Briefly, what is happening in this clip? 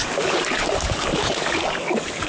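Irregular splashing and sloshing of water around a freshly hooked trout being played, with short scattered splashes and some low wind rumble on the microphone.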